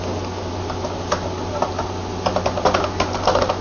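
Computer keyboard keystrokes, faint: a few scattered taps at first, then a quicker run of them in the last second and a half, over a steady low hum.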